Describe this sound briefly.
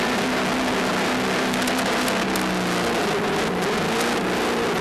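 Traxxas On-Board Audio speaker on a Traxxas Slash 2WD RC truck playing a simulated V8 engine note, heard from a camera mounted on the truck over a broad rushing noise. The note holds steady for most of the stretch.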